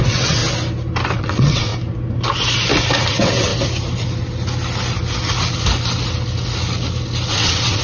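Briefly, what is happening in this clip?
Thin plastic produce bags crinkling and rustling as groceries are handled and unpacked, in bouts.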